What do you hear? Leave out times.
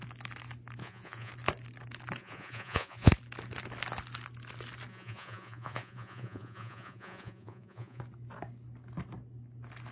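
Plastic toy packaging crinkling and crackling as hands work a Beyblade top out of it, with a few sharp clicks and snaps among the rustle, over a steady low hum.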